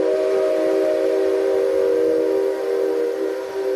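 Whistle of the C57 steam locomotive: one long, loud, steady blast of several tones sounding together, stopping near the end. It is sounded as the locomotive starts to turn on the turntable.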